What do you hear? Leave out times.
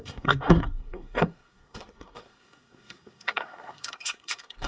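Footsteps on gravel with knocks and rattles of gear being handled.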